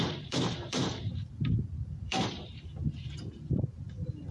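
Hammer driving nails into the wooden panels of a speaker box: three quick sharp strikes in the first second, one more about two seconds in, then a duller thud.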